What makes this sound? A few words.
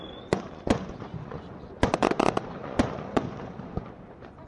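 fireworks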